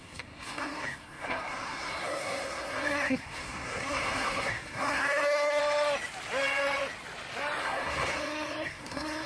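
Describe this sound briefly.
Feilun FT012 RC racing boat's brushless motor whining at speed.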